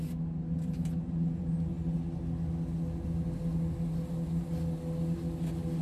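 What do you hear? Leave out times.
Steady mechanical hum inside a cable-car gondola cabin as it runs along the haul rope toward the station.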